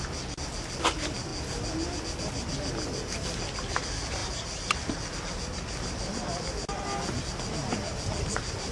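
A steady, high-pitched chorus of insects, pulsing rapidly, over a low murmur. Two sharp clicks stand out, about half a second in and again about four and a half seconds in.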